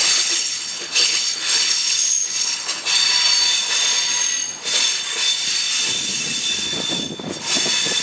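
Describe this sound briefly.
Passenger train's wheels squealing as it rolls through the station tracks: several high-pitched squeals that come and go.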